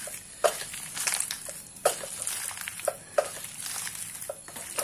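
A hand squeezing and mixing stiff pakodi dough of flour and sliced onions in a steel bowl: irregular short, wet squelches and slaps, about one a second.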